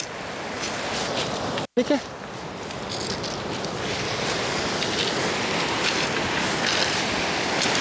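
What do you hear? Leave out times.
Sea waves breaking and washing on a pebble beach, with wind on the microphone.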